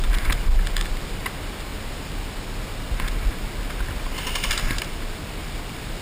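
Airsoft guns firing in short bursts of rapid clicks, one about four seconds in and another near the end, with a few single shots before, over a low rumble on the microphone.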